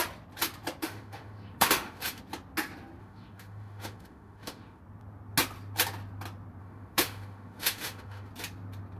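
Nerf Thermal Zenith foam dart blaster being fired in short strings: sharp clicks and knocks, irregularly spaced, over a low motor hum from its flywheels that spins up for a second or two at a time.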